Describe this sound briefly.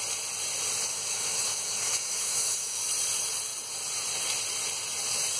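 Rolled boneless leg of lamb sizzling as it sears in a hot ridged grill pan, a steady hiss.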